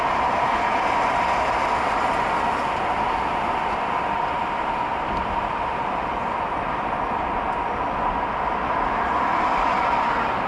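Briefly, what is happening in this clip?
Steady road noise of a car driving through a highway tunnel, heard from inside the cabin: tyres and engine making a constant rush.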